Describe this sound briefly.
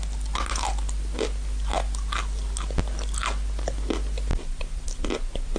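Close-miked eating of a crunchy cream-dipped dessert.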